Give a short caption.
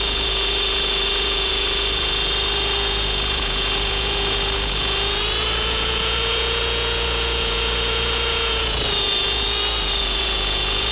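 Radio-controlled helicopter's motor and rotor heard from a camera mounted on the airframe: a loud, steady whine whose pitch rises and drops back a few times as the throttle changes.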